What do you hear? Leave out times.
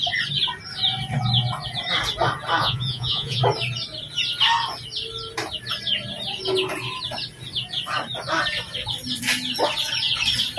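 Domestic hens clucking with their chicks peeping around them, a busy run of short calls, with scattered sharp knocks.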